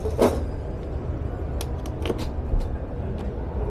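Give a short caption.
Knocks and clicks of a van's fold-down bed being lowered over the cargo garage as its hinged panels and cushion are handled and set in place.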